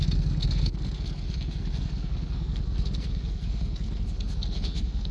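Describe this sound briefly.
Inside a pickup truck's cab while driving: a steady engine and road rumble, with a light crackling of the tyres rolling slowly over a sandy, gravelly lot.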